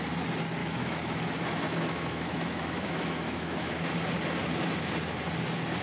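Sport-fishing boat's engines running steadily while underway, mixed with wind and rushing water. Near the end the sound changes suddenly to a slightly quieter, steadier hum.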